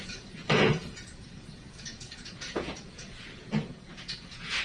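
Kitchen handling sounds: one sharp knock a little under a second in, then a few lighter clicks and taps as cookware and utensils are moved about.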